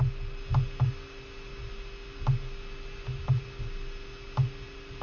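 Computer mouse clicking as the map is dragged and panned: about nine short, irregular clicks, each with a soft thud, over a faint steady hum.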